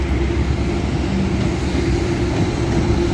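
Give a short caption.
Street traffic.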